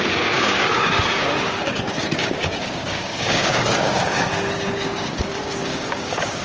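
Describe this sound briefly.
Ski jumper's skis landing and sliding over plastic summer matting.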